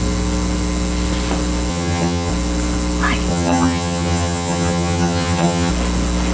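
Steady electrical mains hum, with one brief faint sound about three and a half seconds in.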